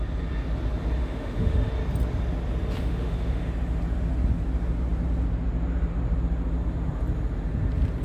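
Scania R tractor unit's diesel engine idling steadily, with a brief louder low rumble near the end.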